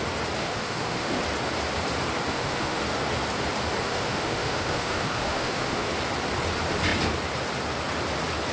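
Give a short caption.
Steady rain falling on the yard and the porch roof, an even hiss.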